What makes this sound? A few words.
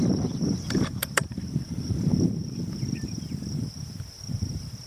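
air rifle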